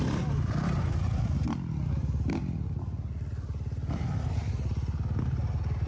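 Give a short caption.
Two four-stroke 450 dirt bikes racing at full throttle toward and past the listener.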